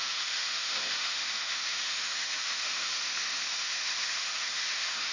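Park fountain running, its water jets spraying and splashing back into a tiled basin and onto wet paving, a steady hiss of falling water.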